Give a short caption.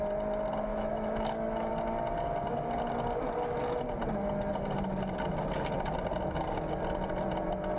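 Peugeot 106 S16 rally car's 1.6-litre 16-valve four-cylinder engine heard from inside the cabin, driven hard, its pitch climbing again and again and dropping back as it is worked through the gears.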